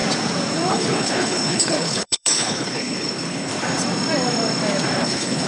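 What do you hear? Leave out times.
Indistinct voices talking over the steady running noise of a PP woven-bag tape extrusion line, with a thin, steady high whine throughout.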